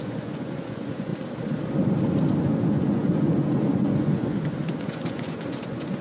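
Rain drumming on a car's roof and windscreen, heard from inside the cabin as the car drives, swelling louder about one and a half seconds in. Sharp ticks join it near the end.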